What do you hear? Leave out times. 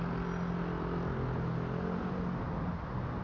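Steady outdoor rumble of a Boeing 787-9 airliner passing high overhead on its descent, mixed with city road traffic noise.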